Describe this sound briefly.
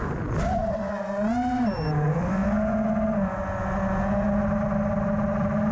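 FPV quadcopter's brushless motors whining in flight.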